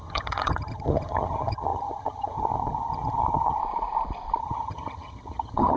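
Pool water splashing and churning as a young child swims with arm strokes and kicks right at the microphone, which dips into the water. It starts with sharp splashes about half a second in, then settles into a steady, rumbling churn.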